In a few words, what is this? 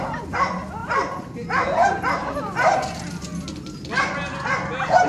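dog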